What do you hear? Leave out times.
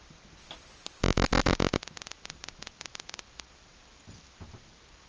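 Plastic coat hangers clattering together against a wardrobe door.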